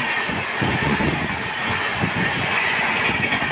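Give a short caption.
A long rake of LHB passenger coaches passing at speed close by: a steady rush of wheel-on-rail noise with a stream of rapid low thumps as the wheels clatter over the rail joints.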